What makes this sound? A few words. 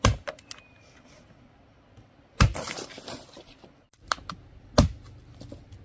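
impacts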